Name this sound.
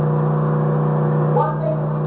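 speech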